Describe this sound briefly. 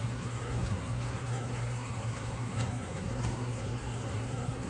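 Crabs being turned in a cooking pot with a wooden spatula, their shells clicking faintly now and then, over a steady mechanical hum and hiss.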